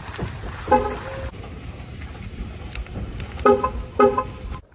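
Mercedes-Benz sedan's horn giving short lock-confirmation chirps from the key fob: one softer chirp about half a second in, then two loud chirps about half a second apart.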